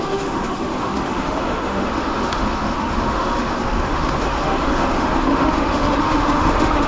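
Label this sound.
e-bike motor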